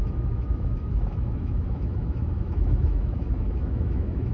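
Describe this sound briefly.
Steady low road and engine rumble of a car cruising at highway speed, heard from inside the cabin, with a few brief faint clicks.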